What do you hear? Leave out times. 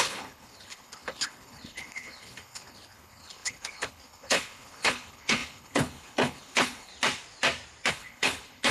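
Repeated sharp knocks of a hand tool striking.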